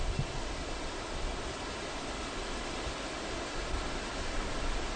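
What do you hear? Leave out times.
Forest stream flowing: a steady rushing of water.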